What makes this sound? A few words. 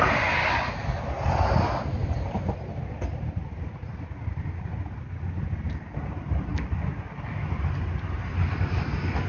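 engine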